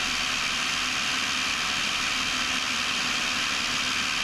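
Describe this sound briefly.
Cessna 172's piston engine and propeller droning at steady power, heard from inside the cabin.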